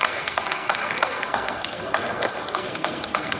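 Members of parliament applauding: a run of hand claps in which individual claps stand out, steady through the whole stretch.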